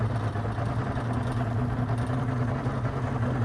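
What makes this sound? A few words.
boat motor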